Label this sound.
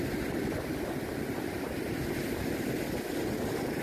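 rocket engine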